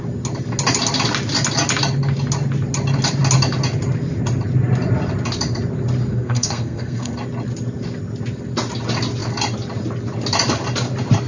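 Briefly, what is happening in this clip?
Light, irregular clicking and clinking of hand tools on metal as bolts are worked by hand on a tractor's loader mounting bracket, over a low steady hum.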